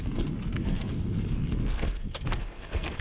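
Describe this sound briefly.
Mountain bike rolling fast over a rough dirt and rock trail: a steady rumble of tyres and wind buffeting the helmet-mounted action camera's microphone, broken by frequent knocks and rattles from the bike over roots and stones.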